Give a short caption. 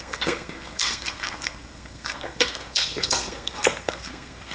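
A person biting kernels off a sauce-dipped corn on the cob and chewing.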